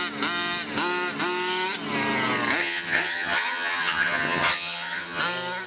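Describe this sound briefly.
Two-stroke petrol engine of a 1/5-scale King Motor X2 RC truck revving up and down over and over, its pitch rising and falling quickly.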